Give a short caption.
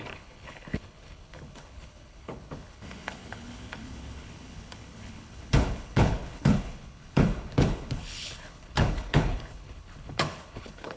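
Sharp knocks and thumps as a plastic Nissan 240SX door panel is pressed and tapped into place against the door.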